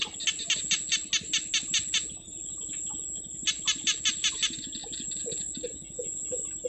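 Nestling birds giving two quick bursts of high peeping calls, about seven notes a second, then a slower run of softer, lower notes near the end. A steady high-pitched whine runs underneath throughout.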